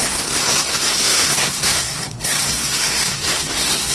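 Small clear plastic jewelry baggie crinkling as it is handled and opened, with a short break about two seconds in.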